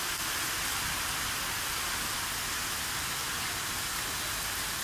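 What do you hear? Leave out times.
Heavy rain falling steadily on a railway platform and the roof canopy overhead, an even hiss with a low rumble underneath.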